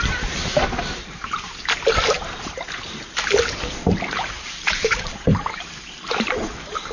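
A small boat being paddled: paddle splashes in the water and irregular knocks against the hull.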